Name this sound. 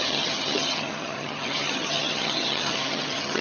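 frying food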